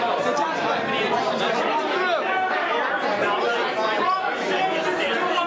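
Crowd babble: many people talking at once in a crowded room, a steady din of overlapping voices with no single speaker standing out.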